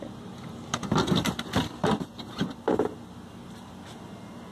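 Hard plastic resin shelf panels of a garden cart being handled and set into place: a few short knocks and clatters of plastic on plastic, then quiet for the last second or two.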